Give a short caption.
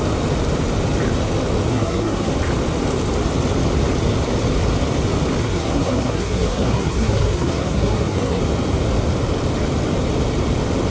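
Water pouring over a concrete spillway weir: a loud, steady, unbroken rush.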